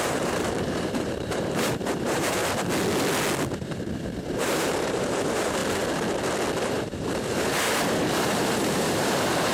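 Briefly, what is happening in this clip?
Freefall wind rushing over a skydiving camera's microphone.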